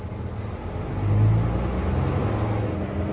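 Gardner six-cylinder diesel of a 1982 Bristol RELL6G single-deck bus, heard from inside the saloon as the bus drives along. The engine note swells and rises about a second in as it pulls, then runs on steadily under load.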